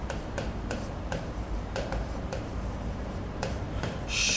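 Pen scratching and rubbing on a writing board in short, irregular strokes, with small taps between them, as words are written out by hand.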